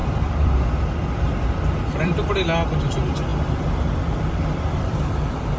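Steady road noise inside a car moving at highway speed, mostly a low rumble. A brief voice is heard about two seconds in.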